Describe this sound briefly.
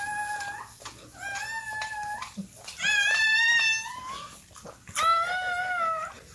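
Newborn Airedale Terrier puppy crying.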